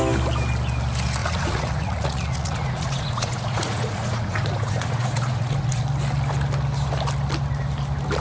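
Pool water splashing and sloshing as a dog paddles alongside a swimming person, over a steady low hum.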